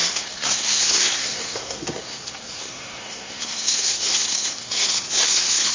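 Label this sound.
bubble wrap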